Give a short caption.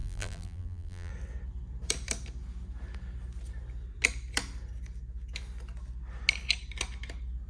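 Scattered light metallic clicks and taps, some in quick clusters, as a wrench works high-pressure fuel line fittings onto an engine's fuel rails, over a steady low hum.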